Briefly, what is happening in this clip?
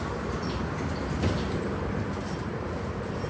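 Inside a city transit bus: a steady low engine hum.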